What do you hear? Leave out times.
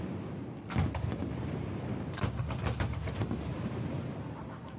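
Aerial fireworks bursting in quick succession: sharp bangs and crackling reports over a continuous low rumble.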